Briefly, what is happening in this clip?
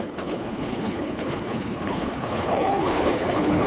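Hankyu electric train moving along the platform, with wheels clattering on the rails.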